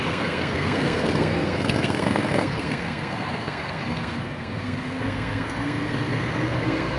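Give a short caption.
Truck-mounted Soosan crane's engine running steadily under load while the hydraulic boom lifts a concrete utility pole.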